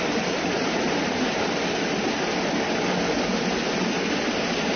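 Steady rush of flowing stream water, an even hiss that does not change.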